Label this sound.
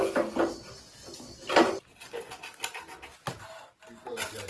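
scraper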